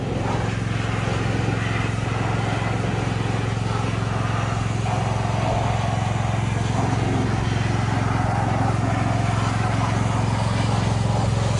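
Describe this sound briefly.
Gas-engine pressure washer running steadily, its small engine humming under the hiss of the water jet spraying an ATV's wheels and suspension.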